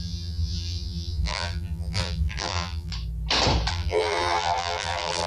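Plastic salad bag crinkling in short, irregular bursts as it is handled and opened, starting about a second in, over a steady low hum.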